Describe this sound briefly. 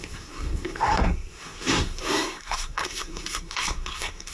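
Irregular clicking and scraping of a small hand tool picking sawdust and grime out of a Husqvarna chainsaw's bar-mount and clutch area with the bar removed.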